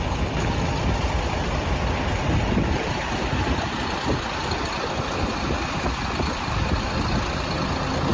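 Large bus engine idling, a steady low rumble.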